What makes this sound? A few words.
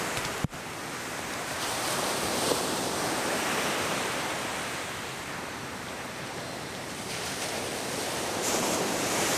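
ocean surf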